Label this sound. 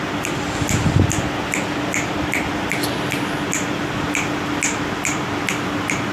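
clicking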